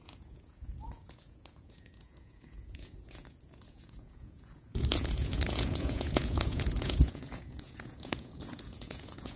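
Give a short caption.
Burning pile of dry brush crackling, with many small pops and snaps.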